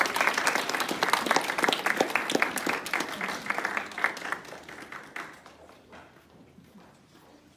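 Audience applauding: many hands clapping at once, fading away about five seconds in.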